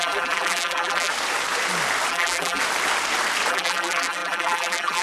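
Studio audience applauding steadily, a dense clatter of many hands that eases off near the end.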